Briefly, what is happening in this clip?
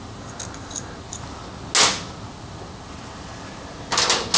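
Small metal airbrush parts clicking against a stainless steel worktop.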